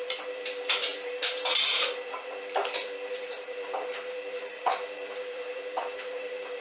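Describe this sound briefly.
Hoover A59 washing machine in its main wash: a run of loud, irregular clattering knocks.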